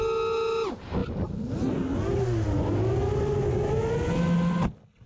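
FPV racing quadcopter's 2300 kV brushless motors and three-blade propellers whining at a high, steady pitch, dipping briefly about a second in, then wavering in pitch before cutting off suddenly near the end. The quad is surging upward under runaway throttle after a mistaken change to the throttle expo, and the sudden stop is the motors being disarmed.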